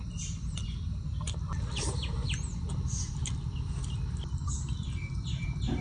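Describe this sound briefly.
Chickens clucking and small birds chirping faintly over a steady low hum, with scattered soft clicks and rustles from a hand mixing rice on a banana leaf.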